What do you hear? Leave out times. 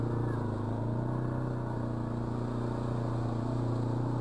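Arctic Cat ATV engine running steadily under part throttle while riding, with small rises and dips in pitch as the throttle changes.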